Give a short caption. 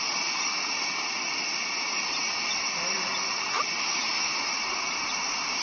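A steady, faint hiss with no distinct events in it.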